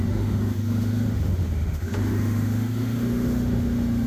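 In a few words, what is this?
engine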